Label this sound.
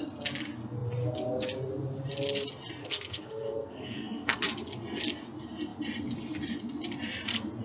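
footsteps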